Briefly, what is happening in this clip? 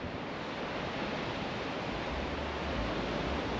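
Ocean surf washing onto a sandy beach as a steady rush, with wind buffeting the microphone.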